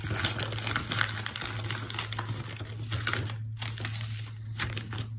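A sheet of newspaper being folded up by hand and creased flat against a wooden table: soft, irregular rustling and crinkling of the paper.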